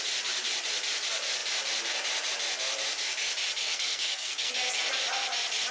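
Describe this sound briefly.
P-SB7 spirit box sweeping through radio stations.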